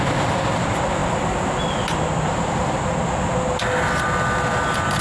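Steady mechanical hum with a sharp click about two seconds in. About four seconds in, another click comes as the rebuilt septic aerator diaphragm air pump is switched on at its control box. A faint steady whine then joins and carries on.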